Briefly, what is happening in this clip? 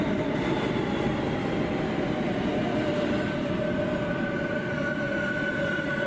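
New York City subway train pulling into a station.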